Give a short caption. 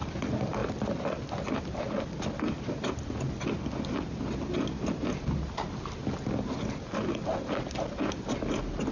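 Close-miked chewing of dry, crumbly Ural Black clay: a dense run of small crisp crunches as a mouthful is ground between the teeth.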